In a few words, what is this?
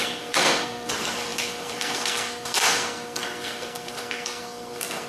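handling noise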